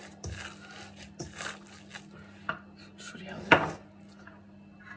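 Hands pressing and turning soft dough in a stainless steel mixing bowl, with irregular soft knocks and scrapes of the bowl and dough, and one sharper knock about two-thirds of the way through as something is moved on the counter. A faint steady hum runs underneath.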